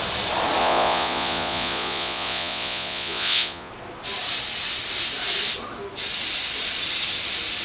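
Airbrush hissing steadily as it sprays paint. The air stops twice for a moment near the middle, each time just after a short louder burst.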